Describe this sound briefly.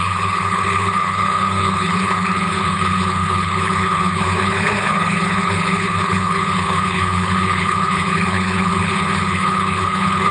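DJI Phantom quadcopter's motors and propellers running steadily in flight, a constant hum with a strong high whine that hardly changes pitch. It is heard through the waterproof case of the GoPro mounted on the drone.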